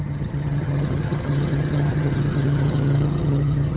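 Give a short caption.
Suzuki Raider 150 Fi single-cylinder four-stroke motorcycle engines running as the bikes ride along, heard from on board one of them.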